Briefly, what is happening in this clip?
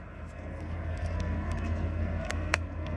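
A steady low rumble, like a motor vehicle running, with several sharp clicks over it.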